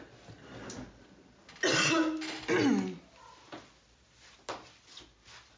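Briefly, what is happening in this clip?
A person coughing: two pairs of short, harsh coughs.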